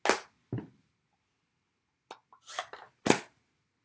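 About six short, sharp clacks and taps of craft supplies being handled and set down on a tabletop: two near the start, then a quick cluster in the last second and a half.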